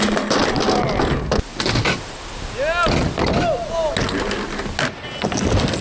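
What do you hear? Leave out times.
BMX bikes riding and landing on skatepark ramps: a run of sharp knocks and rattles.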